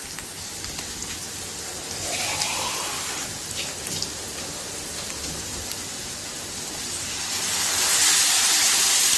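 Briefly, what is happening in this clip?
Brinjal and potato pieces sizzling in hot oil in a nonstick pan.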